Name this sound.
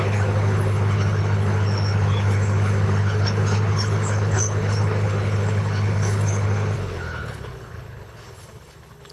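vehicle engine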